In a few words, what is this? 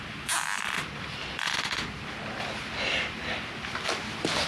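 power driver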